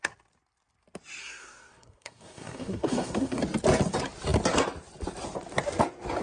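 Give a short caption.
Rummaging through piles of junk by hand: irregular rustling and clattering of handled objects.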